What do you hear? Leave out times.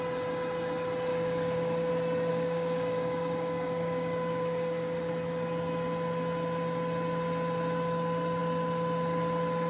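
DeWalt benchtop thickness planer running at a steady high-pitched whine, its fan-assisted chip ejector blowing shavings through the hose into a cloth dust bag.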